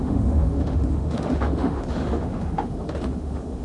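Steady low road and engine rumble of a moving police patrol car, with a few faint ticks around the middle.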